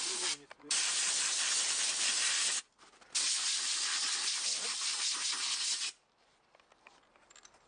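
Aerosol spray can hissing in three bursts, a short one, then two long ones of about two and three seconds, as a mesh filter element from an ASh-82T radial engine is sprayed clean.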